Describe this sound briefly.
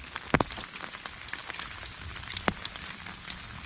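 Rain pattering on an umbrella: a steady hiss of rain with heavier single drops striking sharply at irregular moments.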